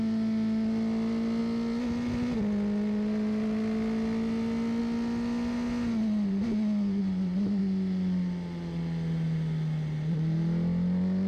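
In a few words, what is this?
race car engine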